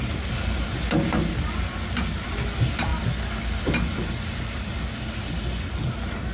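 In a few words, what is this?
frying oil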